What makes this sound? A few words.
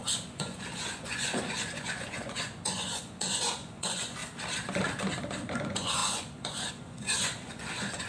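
spoon stirring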